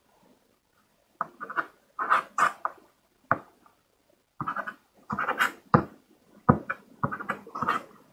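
Soft pastel stick scratching across sanded Pastelmat paper in a string of short, faint strokes, a few of them starting with a sharper tap.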